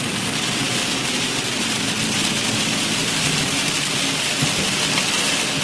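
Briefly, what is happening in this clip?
Heavy rain falling on a car's windshield and roof, heard from inside the moving car as a steady hiss.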